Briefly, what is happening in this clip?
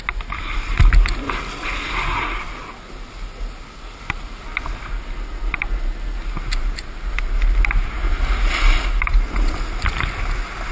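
A snowboard sliding down a groomed run: the base and edges hiss and scrape over hard-packed snow in surges as the rider turns. Wind rumbles on the helmet-mounted microphone, and sharp clicks and knocks come from bumps in the snow.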